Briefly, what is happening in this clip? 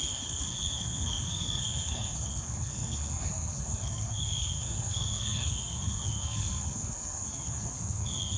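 Insect chorus: a steady high-pitched drone.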